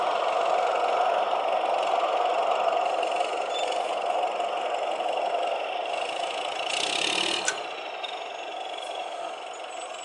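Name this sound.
hay squeeze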